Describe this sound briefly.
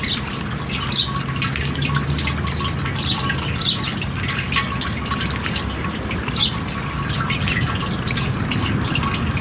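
Water from a garden bird-bath fountain dripping into the basin.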